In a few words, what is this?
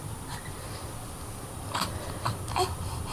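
baby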